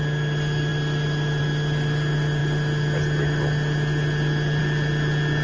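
Electric motor of a building's main circulating water pump running: a steady low hum with fainter steady higher tones.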